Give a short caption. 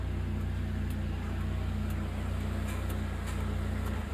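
Proton Gen-2's four-cylinder engine started by push button: a click.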